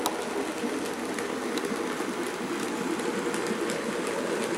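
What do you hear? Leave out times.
N gauge model train running on its track.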